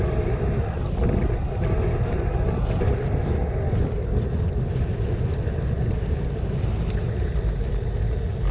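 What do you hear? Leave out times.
Steady low rumble of wind on the microphone and road noise from a bicycle riding along, with a few faint clicks.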